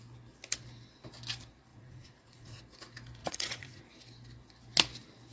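Cellophane trading-card pack wrappers crinkling and tearing, with sharp clicks of cards being handled; the loudest click comes about four and a half seconds in. A faint low hum runs underneath.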